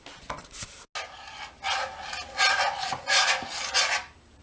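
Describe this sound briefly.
A metal fork scraping and tossing drained whole wheat spaghetti in a plastic colander.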